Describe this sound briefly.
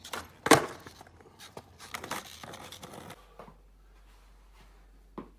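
Skateboard knocking and slapping down as a skater pops and lands flatground tricks: a few sharp, loud thuds with some lighter clacks between them.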